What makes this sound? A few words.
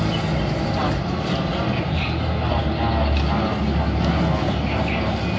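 combine harvester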